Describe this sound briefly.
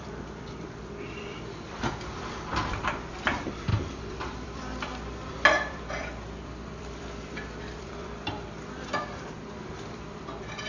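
Scattered light clicks and scrapes from hands and tools working at an opened sheetrock wall cavity around a honey bee colony, over a faint steady low hum.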